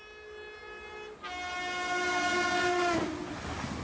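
ScotRail Class 380 electric multiple unit sounding its horn as it approaches: a short blast, then a longer one whose pitch drops about three seconds in as the train reaches the microphone. The rush of the train running past follows.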